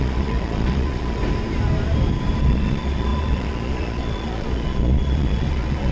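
Passenger train running along the track, heard on board: a steady low rumble of wheels and coach, with a thin steady whine above it.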